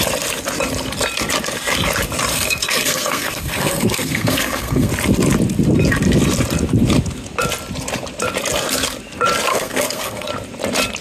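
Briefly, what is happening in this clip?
Wooden spatula stirring whole crabs through a thick tomato stew in an aluminium pot, with irregular knocks and clicks of spatula and crab shells against the pot.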